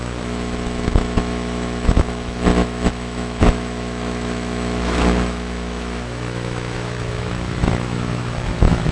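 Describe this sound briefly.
Small engine of a radio-controlled model car idling steadily.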